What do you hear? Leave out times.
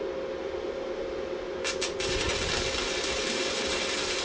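Stick welding with the Stahlwerk MIG 135 M IGBT inverter welder in MMA mode: the electrode is struck on the steel with about six short sharp snaps as the arc fails to hold.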